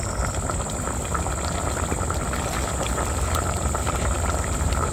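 Prawn curry simmering in an open clay pot over a wood fire, with a steady bubbling of many small pops.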